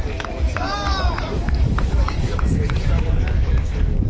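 Wind buffeting a phone microphone, with outdoor crowd chatter. A voice calls out briefly about a second in.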